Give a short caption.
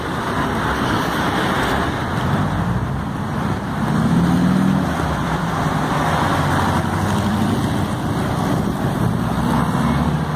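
Street traffic: car engines passing, their pitch rising and falling as they speed up and slow down.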